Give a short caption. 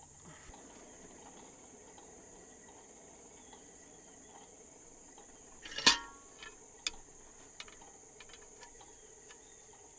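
Crickets or other insects chirping steadily in the background while hot square steel bar is twisted in a bench vise with blacksmith tongs.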